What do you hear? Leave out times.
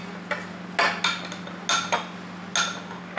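Kitchen utensils and dishes clinking.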